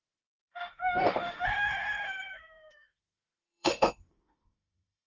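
A rooster crows once, a long call of about two seconds that trails off. About a second later come two short knocks close together.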